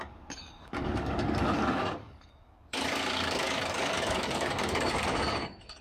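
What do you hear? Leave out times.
Work on a wrecked car's metal bodywork.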